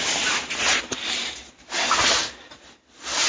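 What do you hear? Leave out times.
Irregular rustling and rubbing noise in uneven patches, with a couple of faint clicks, typical of a phone being handled while it records; no engine is running.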